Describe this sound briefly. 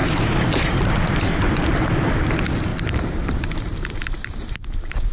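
Wind buffeting the microphone of a camera on a mountain bike descending fast on wet asphalt, with tyre rumble and scattered sharp clicks and rattles.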